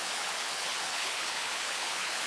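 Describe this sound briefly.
Large jungle waterfall pouring onto granite rock: a loud, steady rush of falling water.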